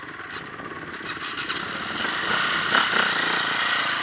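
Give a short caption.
Dirt bike engine running as the bike is ridden along a rough trail, heard from the rider's helmet camera.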